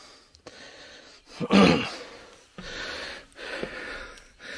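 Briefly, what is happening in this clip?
A man breathing hard and fast, out of breath from climbing the long stairs of a fire lookout tower.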